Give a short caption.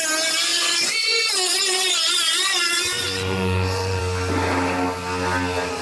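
Pneumatic cut-off wheel whining as it cuts through the sheet-steel rocker panel, its pitch wavering as the load on the disc changes, over a hiss of grinding.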